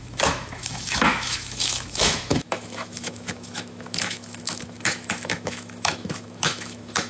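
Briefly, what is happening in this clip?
Glossy clay slime (slime with air-dry clay mixed in) being kneaded, stretched and folded by hand, giving many irregular sharp clicks and pops with quieter sticky squishing between them.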